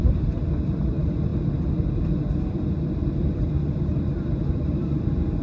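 Steady low rumble heard inside the cabin of a Boeing 737 taxiing after landing, its engines running at low power.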